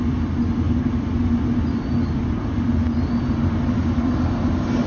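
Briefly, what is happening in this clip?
Jet engines of a three-engined FedEx cargo jet at taxi idle.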